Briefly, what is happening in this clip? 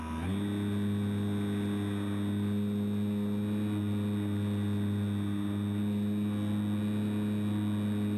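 Electric motor and propeller of a HobbyZone Super Cub RC plane, heard from a camera on the plane in flight.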